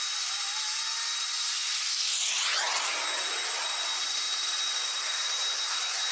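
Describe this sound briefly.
Steady high-pitched jet-turbine whine over a rushing hiss, from the parked C-5 Galaxy's turbine equipment on the ramp.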